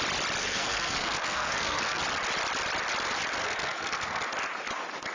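Audience applauding: a loud, dense patter of hand claps that thins out into fewer, separate claps near the end.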